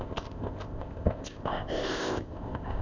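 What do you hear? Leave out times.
Close-miked eating sounds.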